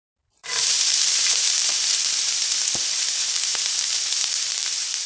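Food frying in hot oil: a steady sizzle with scattered crackles and pops, starting about half a second in.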